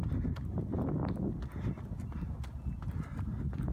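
A runner's footsteps on a dirt trail: a quick, uneven series of soft impacts over a low rumble, picked up by a phone held out at arm's length while running.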